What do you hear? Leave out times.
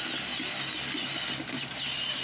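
Electric drive motors and plastic gearbox of a Power Wheels Jeep running as the ride-on toy drives across grass, a steady mechanical whine whose pitch wavers, with small clicks and rattles.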